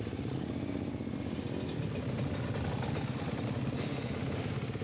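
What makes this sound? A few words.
dirt bike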